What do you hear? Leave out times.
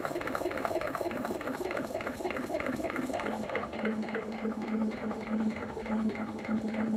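Homemade pulse motor and its driver circuit running: a fast, even pulsing as the drive coil is fired to keep the heavy magnet flywheel turning, while the circuit's timing knob is tuned.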